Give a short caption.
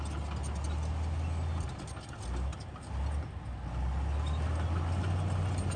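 Komatsu D68E bulldozer's diesel engine working under load.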